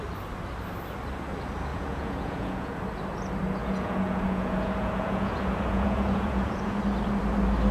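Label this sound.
train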